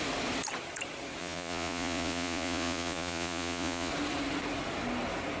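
Two sharp clicks about half a second in, a third of a second apart, over a steady hiss and a low on-and-off hum, as a glass perfume bottle is set into a pneumatic crimping machine.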